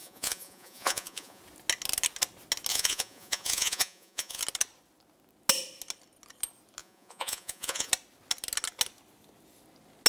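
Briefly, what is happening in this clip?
Torque wrench ratcheting in repeated bursts of sharp metallic clicks as the wheel's lug nuts are tightened to 140 ft-lb in a cross pattern, with short pauses as it moves from nut to nut.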